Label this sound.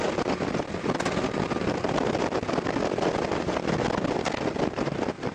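car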